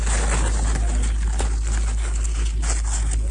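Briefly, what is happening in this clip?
Soft rustling and crinkling of tissue paper being peeled by hand off a small resin model horse, a series of faint scattered crackles over a steady low background hum.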